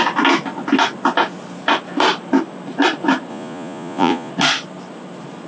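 Concealed (Sugatsune LAMP slide) cabinet hinges being snapped onto their mounting plates as a door is hung: about a dozen sharp metal clicks and knocks, some in quick pairs, stopping about four and a half seconds in.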